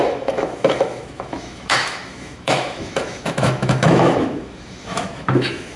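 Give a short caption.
Screwdriver prying and knocking in the drilled-out lock of an antique cash register's wooden back panel: an uneven series of sharp clicks, knocks and scrapes of metal on metal and wood.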